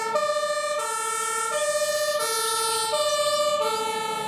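German two-tone fire engine siren (Martinshorn) on a MAN turntable-ladder fire truck answering an emergency call. It alternates between a lower and a higher note about every 0.7 seconds.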